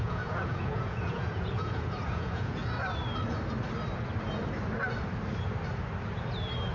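Geese on the lake honking a few short times, the loudest honk about five seconds in, over steady low background noise.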